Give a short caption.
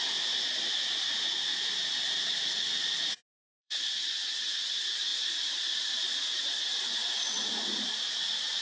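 Steady, high-pitched chorus of insects droning continuously.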